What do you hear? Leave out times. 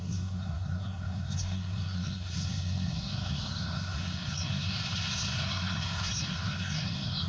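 Tractor engine running steadily under load as it pulls a slurry tanker that is spreading slurry. Birds chirp throughout.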